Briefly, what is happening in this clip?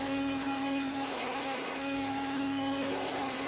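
Powered-up Fadal VMC 15XT vertical machining center running with a steady hum: a constant pitched drone over a mechanical whir.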